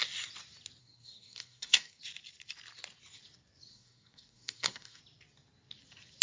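Plastic rustling and clicking from a toy dragon's flapping wings as it is handled, coming in a few short crackly bursts.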